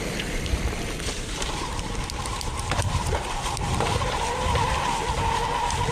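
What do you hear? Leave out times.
Mountain bike rolling fast down a dirt and gravel track: a steady rush of tyre and wind noise, with rattles and clicks from the bike over bumps.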